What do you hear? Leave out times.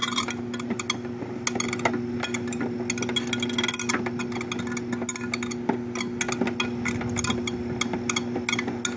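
Window air conditioner's 120-volt fan motor running on 240 volts, double its rated voltage: a steady electrical hum with a constant clatter of rapid clicks and rattles.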